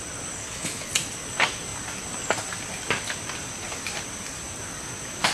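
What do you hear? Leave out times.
Steady high-pitched insect trill, with irregular faint clicks and snaps scattered through it.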